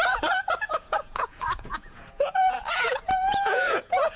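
Several young men laughing hard, in rapid high cackling bursts with a few words mixed in, and one longer drawn-out cry near the end.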